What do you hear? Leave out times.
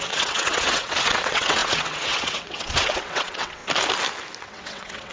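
Plastic packaging bags crinkling and rustling, in uneven spurts, as the Thai pads are unwrapped and pulled out by hand.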